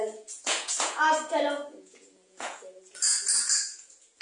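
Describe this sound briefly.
Children's voices talking in short bursts.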